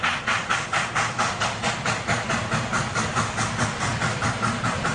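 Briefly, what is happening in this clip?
A train running on rails.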